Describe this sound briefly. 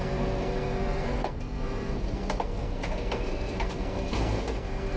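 Porsche 944 race car's four-cylinder engine heard from inside the cockpit at racing speed.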